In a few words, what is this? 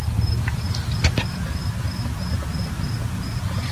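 insect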